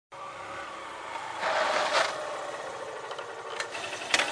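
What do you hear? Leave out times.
Motorcycle engine running and getting louder as it approaches.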